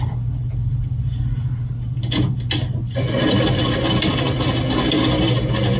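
Juki sewing machine stitching through the mask's layered vacuum-bag material: a couple of clicks, then the machine runs at a fast, steady stitch for about three seconds, starting about halfway in.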